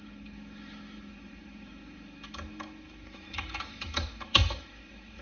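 Keystrokes on a computer keyboard. The first half is nearly quiet, then a short run of typing starts about halfway through, with one louder key-press near the end.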